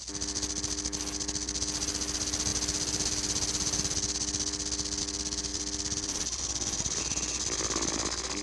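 A loud, steady hiss, strongest in the high range, that starts abruptly, with a faint low hum beneath it that stops about six seconds in.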